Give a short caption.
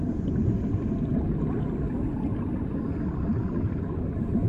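Steady, muffled low rumble of bathwater heard through a microphone submerged in the tub.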